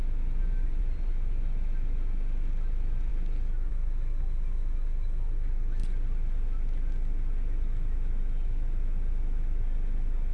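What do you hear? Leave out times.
Vehicle engine running with a steady low rumble, heard from inside the cabin.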